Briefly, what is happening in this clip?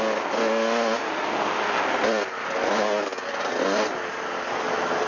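Motocross dirt bike engine ridden hard.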